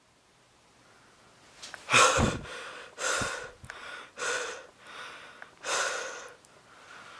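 A person breathing hard and gasping right at the microphone: after a couple of quiet seconds, four loud breaths come about a second apart, the first blowing on the microphone.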